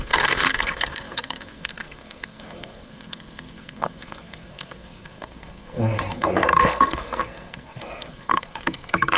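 Handling noise from a fishing crossbow and a freshly speared fish: a burst of sharp clicks and knocks about half a second in, a louder scuffle around six to seven seconds, and a few more sharp clicks near the end.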